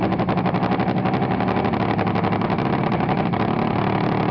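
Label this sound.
dragster engine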